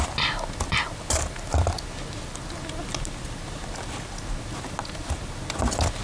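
Cooked hot dogs being slid off wooden roasting sticks and dropping onto a sheet of cardboard: a string of short knocks and scrapes, the loudest near the end.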